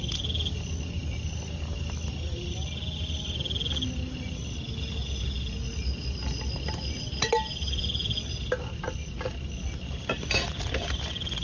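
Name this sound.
insects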